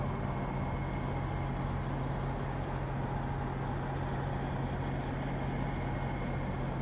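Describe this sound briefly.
Diesel semi-truck engine running at low speed while a tractor-trailer manoeuvres.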